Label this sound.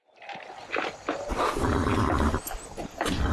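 horse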